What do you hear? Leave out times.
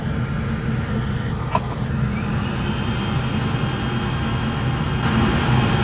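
Steady low hum of running bench equipment.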